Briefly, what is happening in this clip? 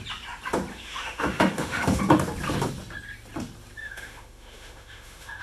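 Young meat chickens clucking and calling.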